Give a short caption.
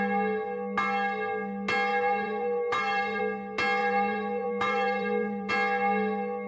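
A single bronze church bell cast in 1658, tuned to G♯3, swinging and ringing.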